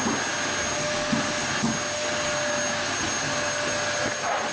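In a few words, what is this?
vacuum cleaner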